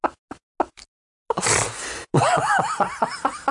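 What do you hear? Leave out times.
A man laughing helplessly in rapid gasping pulses that fade out.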